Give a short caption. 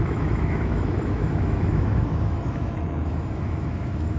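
Transit bus engine pulling away under power.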